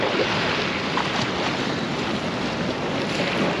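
Steady wash of sea water against jetty rocks mixed with wind buffeting the microphone, an even hiss with no distinct strokes.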